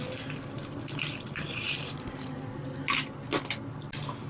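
Close-miked food handling: soft wet squishes and scattered small clicks as chopsticks lift slices of tuna sashimi and a gloved hand holds a seaweed wrap with sprouts.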